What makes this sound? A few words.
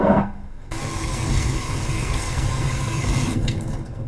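pouring water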